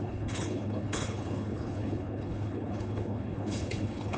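A few faint light clicks and rustles of parts being handled by hand, over a steady low hum.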